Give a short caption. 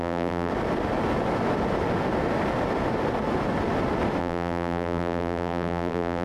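Skyshadow S800 FPV flying wing in flight, heard from its onboard camera: a steady rush of wind over the plane with the faint, steady whine of its electric motor and propeller.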